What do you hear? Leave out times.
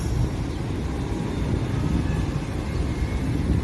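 Steady low outdoor rumble of background traffic noise.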